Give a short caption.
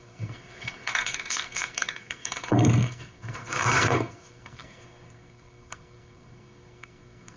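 Light scratching and clicking of a small hand tool scraping into wet spray paint on a panel.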